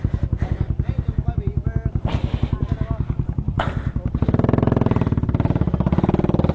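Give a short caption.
Motorcycle engine idling with a steady rapid beat.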